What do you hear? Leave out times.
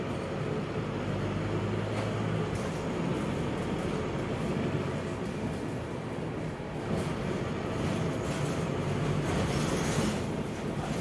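Scania DC9 five-cylinder diesel engine and ZF Ecomat automatic gearbox of a Scania K230UB single-deck bus under way, heard from inside the cabin, with a faint rising gearbox whine.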